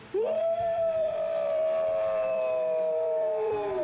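A woman imitating howling wolves with her voice through cupped hands: one long howl that starts about a third of a second in, swoops up and holds, with a second, lower pitch sounding at once and sliding slowly down.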